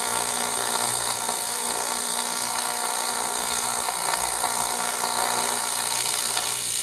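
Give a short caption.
AC TIG welding arc running a fusion bead, without filler rod, along 6061 aluminum plate.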